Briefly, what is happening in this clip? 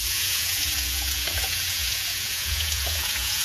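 Chopped onion sizzling in hot cooking oil in a frying pan, the sizzle starting suddenly as the onion goes in and holding steady while it is stirred with a wooden spoon.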